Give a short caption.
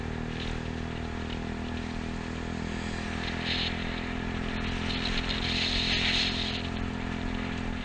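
Yamaha Cygnus scooter's engine running under way, with wind and road noise from riding along city streets.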